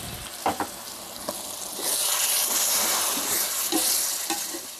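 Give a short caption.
Fried salted squid, petai and chili paste sizzling in a pan with a little water added, a spatula stirring it with occasional scrapes and taps.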